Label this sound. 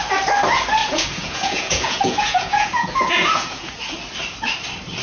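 puppy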